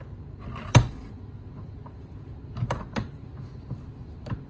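A handful of sharp clicks and knocks as a chainsaw crankcase clamped in a vise and the tools at it are handled, the loudest about a second in, with a few more spread over the rest.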